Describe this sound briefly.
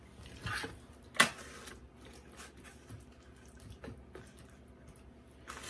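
Scattered soft knocks and wet squishes of a plastic scoop scraping a bowl and dropping a ground-beef-and-rice mixture into aluminium foil pans.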